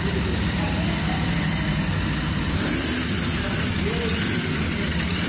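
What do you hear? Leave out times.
Royal Enfield Interceptor 650's 648 cc parallel-twin engine running at idle, a steady low-pitched note, with voices in the background.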